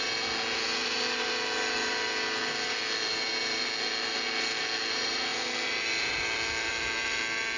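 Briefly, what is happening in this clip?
Knight 50 3D radio-controlled model helicopter flying: a continuous high engine-and-rotor whine with several steady tones.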